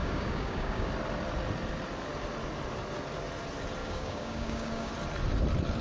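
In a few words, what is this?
tractor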